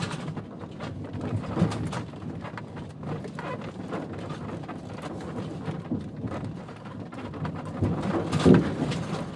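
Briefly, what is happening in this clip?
A vehicle driving slowly over a rough dirt track: a steady low rumble with irregular knocks and rattles from the bumps.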